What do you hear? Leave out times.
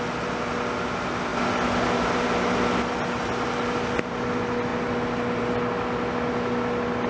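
Stationary R68 subway train humming steadily, its onboard equipment giving off a few steady tones over a noisy drone.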